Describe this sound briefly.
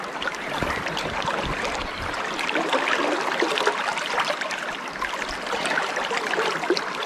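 River water flowing over stones: a steady rushing with fine splashing.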